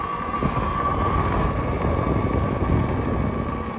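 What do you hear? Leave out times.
Talaria electric dirt bike ridden along a dirt and leaf-strewn path: a steady rumble of tyres and wind on the microphone.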